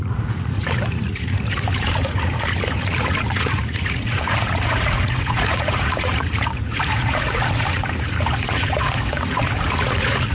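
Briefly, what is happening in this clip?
A water-soaked sand-cement chunk being crumbled by hand over a tub of water: gritty crunching and crackling of the breaking sand, with wet sand and water trickling and dribbling from the fingers into the water, in recurring louder surges.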